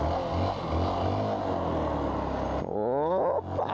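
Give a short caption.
A Yamaha Factor 150's single-cylinder engine running under way with steady wind noise.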